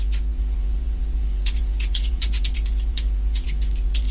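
Keystrokes on a computer keyboard: a scattered run of light clicks, bunched about two seconds in and again towards the end. A steady low electrical hum runs underneath.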